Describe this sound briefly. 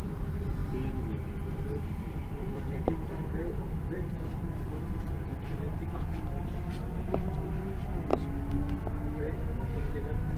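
Hyundai Rotem Hyderabad Metro train heard from inside the coach as it runs along the elevated line and slows into a station. There is a steady low rumble, with an electric whine of several tones that slowly shifts in pitch, and a few sharp clicks.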